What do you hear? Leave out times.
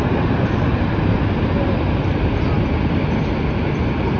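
Steady roar of Niagara Falls: water pouring over the falls and churning in the gorge below, an even, deep rushing noise with no breaks.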